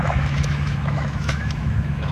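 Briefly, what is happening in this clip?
Bare feet wading through shallow floodwater and mud, with scattered small splashes. Underneath is a steady low hum, and a few short faint rising chirps come and go.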